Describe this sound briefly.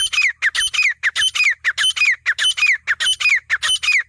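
Female grey francolin calling.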